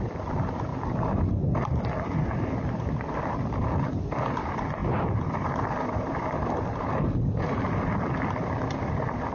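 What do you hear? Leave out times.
Mountain bike rolling down a loose gravel track.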